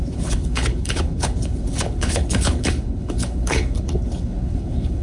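A deck of tarot cards being shuffled by hand: faint, quick, irregular flicks and riffles of cards slipping past one another, several a second, with a slightly sharper card snap near the end.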